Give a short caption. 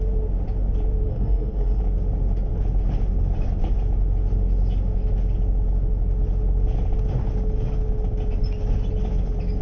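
Inside a moving KMB bus.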